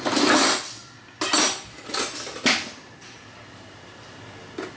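Plate of jollof rice under plastic cling film being handled: several short rustles and clinks of cutlery and plate in the first three seconds, one sharp clink among them, then a quiet pause and one more short rustle near the end.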